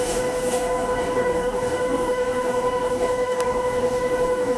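Railway station departure buzzer sounding one steady, unchanging mid-pitched tone, the signal that the train doors are about to close and the train will depart.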